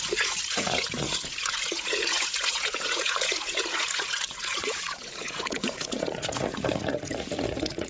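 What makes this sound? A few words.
water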